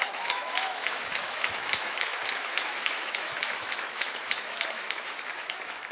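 Audience applauding, many hands clapping, with a voice calling out in the first second; the applause fades toward the end.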